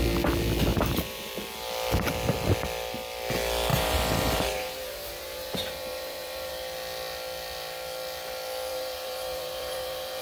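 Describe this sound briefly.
Electric dog grooming clippers running steadily with a hum, the blade freshly oiled.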